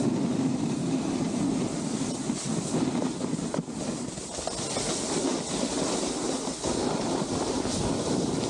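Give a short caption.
Snowboard scraping and rumbling over firm groomed snow through a series of linked turns.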